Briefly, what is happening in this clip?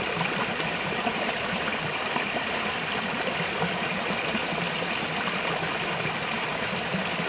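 Shallow rocky stream running over small rock ledges and low cascades, a steady sound of flowing water.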